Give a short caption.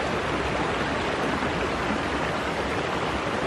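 Small mountain stream running fast over a stony bed: a steady rush of water.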